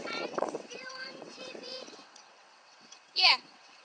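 Children's high-pitched voices calling out, half-heard, over a rough rustle in the first second. About three and a half seconds in comes one short, loud, high-pitched child's yell that sweeps up and back down.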